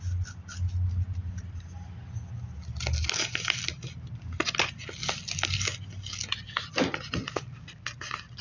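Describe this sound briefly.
Clear plastic and cellophane packaging crinkling and rustling as small craft supplies are handled, in scattered bursts with small clicks and taps.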